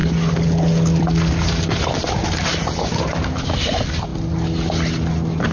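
Dogs play-wrestling on bare dirt: scuffling paws and short knocks, with a low, steady growl that stops about one and a half seconds in and comes back in the second half.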